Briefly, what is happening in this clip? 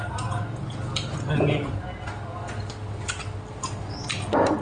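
Scattered light clicks and knocks of things being handled.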